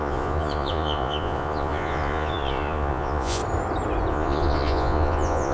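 Jet engine noise from an approaching Boeing 747-400, a steady rushing sound that grows louder toward the end. Birds chirp over it.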